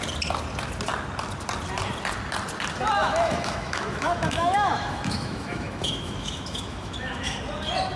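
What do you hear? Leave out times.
Basketball bouncing and being dribbled on a court, repeated sharp thuds, with players shouting to each other at times.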